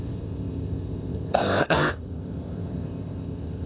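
A person coughs hard twice in quick succession, about one and a half seconds in, a heavy cough, over a motorcycle engine idling steadily.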